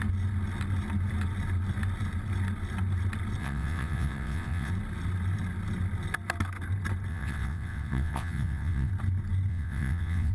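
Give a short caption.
Steady muffled rumble of wind and tyre noise from a moving bicycle, picked up by a camera mounted low on the frame.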